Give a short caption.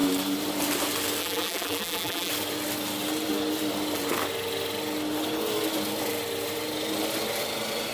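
Bissell CleanView upright bagless vacuum running over carpet: a steady motor hum whose pitch wobbles a little as it is pushed back and forth, with a light crunch and scattered small crackles as it sucks up the debris.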